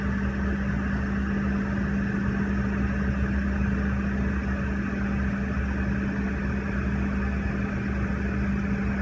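Sovol SV06 Plus 3D printer humming steadily during its auto Z-align routine, from its stepper motors and cooling fans.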